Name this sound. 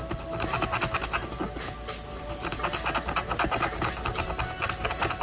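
scratching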